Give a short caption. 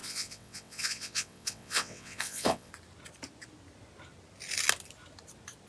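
Small craft scissors snipping through stamped paper strips: a handful of short, quiet snips at irregular intervals.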